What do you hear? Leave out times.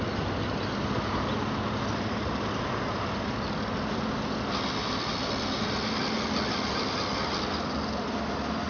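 Electric motor and geared drivetrain of an Axial SCX6 1/6-scale RC rock crawler, whirring steadily as it creeps up over rocks.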